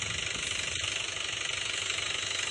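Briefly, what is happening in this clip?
Tractor engines running steadily at a distance.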